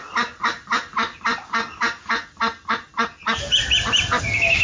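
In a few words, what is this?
duck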